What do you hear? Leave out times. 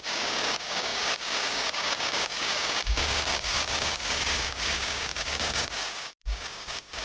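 Jet engine noise of an F-35B hovering on its lift fan.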